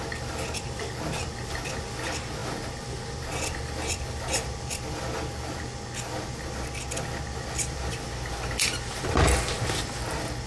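Large tailor's shears cutting through shirt fabric in a run of faint snips. About eight and a half seconds in, the shears are set down on the table with a sharp clack, followed by a duller thump.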